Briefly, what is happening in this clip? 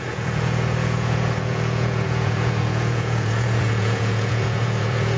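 Diesel engine of a Husqvarna FS4800D walk-behind concrete saw running steadily at idle.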